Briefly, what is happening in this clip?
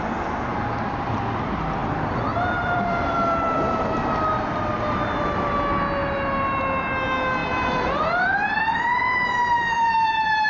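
Fire engine siren sounding over traffic and engine noise.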